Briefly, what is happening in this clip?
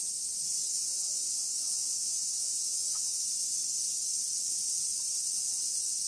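Steady, dense high-pitched drone of a summer insect chorus, cicadas, with no breaks.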